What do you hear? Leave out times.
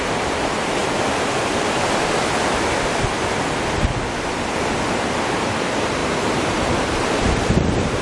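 Ocean surf breaking and washing up a sandy beach in a steady roar.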